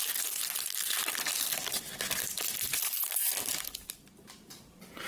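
Foil booster pack wrapper crinkling and crackling as it is torn open by hand, dense for about three and a half seconds, then dying away. A short soft rustle comes near the end.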